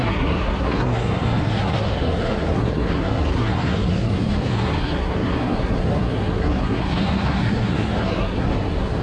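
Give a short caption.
Loud wind rushing over a body-mounted action camera's microphone while descending a ski slope at speed, mixed with the hiss of sliding over snow.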